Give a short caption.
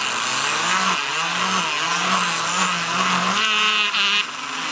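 Small electric motor of a radio-controlled model car whining at full throttle while its tyres spin on asphalt, the car held in place by a chain in a burnout.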